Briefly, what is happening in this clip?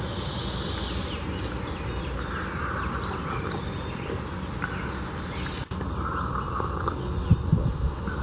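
Scattered short, high chirps from a feeding flock of small seed-eating birds, saffron finches and seedeaters, over a steady outdoor hiss.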